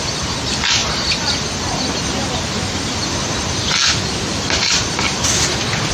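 A knife cutting folded maida dough into noodles, the blade tapping on a plastic cutting board: a single short tap about a second in, then several more close together between about four and five and a half seconds in.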